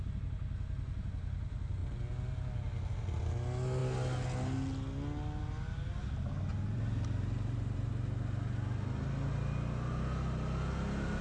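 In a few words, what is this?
snowmobile engine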